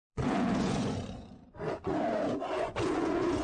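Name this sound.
tiger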